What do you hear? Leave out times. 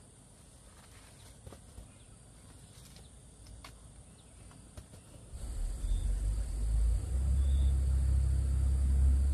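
Insects droning on one steady high pitch, with a few scattered clicks.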